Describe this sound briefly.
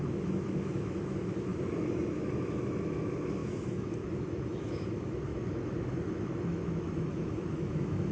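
Handmade RC trucks running, their small electric motors and gearboxes making a steady rumbling drone.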